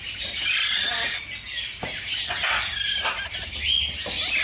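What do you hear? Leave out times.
Baby parrot chick giving harsh, raspy begging calls, repeated rapidly and almost without pause while it is hand-fed with a syringe.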